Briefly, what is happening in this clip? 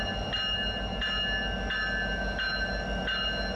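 BNSF diesel locomotives of a freight train rolling past close by, engines running over the rumble and clatter of the wheels. A grade-crossing bell rings in a steady, even rhythm throughout.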